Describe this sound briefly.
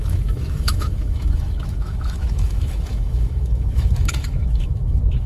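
Car interior while driving slowly over a rough dirt track: a steady low rumble of engine and tyres on the rutted surface, with a few sharp knocks and rattles as the car jolts over bumps.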